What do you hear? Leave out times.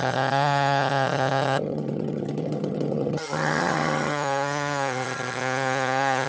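Old Husqvarna 77 two-stroke chainsaw running under load as it cuts through wood.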